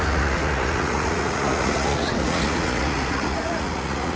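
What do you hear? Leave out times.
Road traffic with heavy vehicles driving past: a city bus and a fire truck.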